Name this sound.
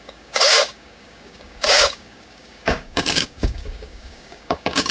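cordless drill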